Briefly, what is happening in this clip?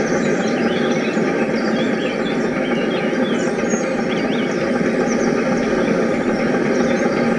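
Outdoor ambience of small birds chirping and trilling in short repeated phrases over a steady rushing background noise.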